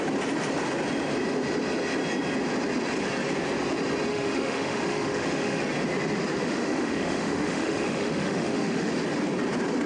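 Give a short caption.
Freight cars of a passing train rolling by at speed: a steady, loud noise of steel wheels running on the rails.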